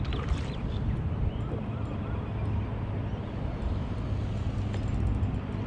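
Steady low rumble of wind buffeting the microphone over open water, with a few faint high chirps in the first second and some light ticks about five seconds in.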